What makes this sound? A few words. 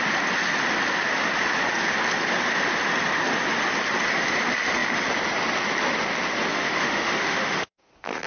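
water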